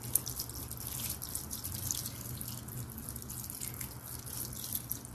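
Water trickling from a plastic watering can onto moist potting soil in a fabric grow bag, with many small drips and splashes over a low steady hum.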